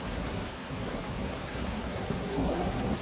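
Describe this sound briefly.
Hail falling hard onto paving and lawn, a dense hiss of many small ice impacts.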